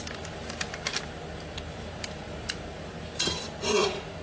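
Light scattered clicks and taps of a spatula scooping thick cake batter from a stainless steel mixing bowl into a plastic bag, with a louder scrape against the bowl about three and a half seconds in.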